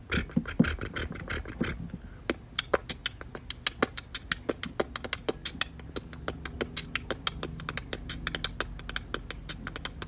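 A run of quick, sharp taps or clicks close to the microphone, coming unevenly at about three to five a second.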